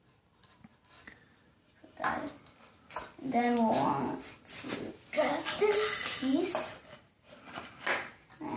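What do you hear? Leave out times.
Loose wooden parts of a small catapult frame knocking and clattering together as they are handled and fitted, with a few sharp wood-on-wood knocks.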